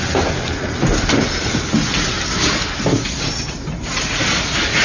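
Hand trowel spreading and smoothing a fairly dry mortar bed on the floor, a series of short scraping strokes about one a second.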